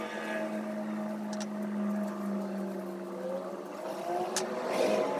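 A steady motor-like drone that holds one pitch, rising slightly about three and a half to four and a half seconds in, with two light clicks.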